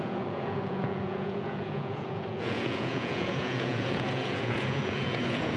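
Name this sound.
race car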